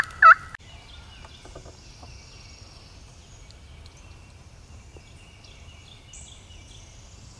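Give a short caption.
Wild turkey calling.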